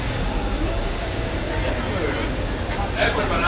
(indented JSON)
{
  "title": "cologne, breite strasse, duMont caree, eisladen - cologne, breite strasse, dumont caree, eisladen",
  "date": "2008-08-02 14:33:00",
  "description": "starker andrang am eisladen, nachmittags\nsoundmap nrw: social ambiences/ listen to the people - in & outdoor nearfield recordings",
  "latitude": "50.94",
  "longitude": "6.95",
  "altitude": "57",
  "timezone": "Europe/Berlin"
}